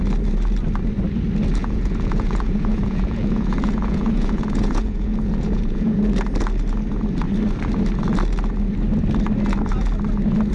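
Loud, steady rush of wind and rolling noise from a camera travelling on a moving mountain bike, with scattered clicks and rattles throughout.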